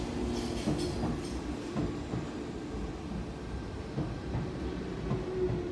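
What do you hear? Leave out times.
Nishitetsu 5000 series electric train pulling in alongside the platform.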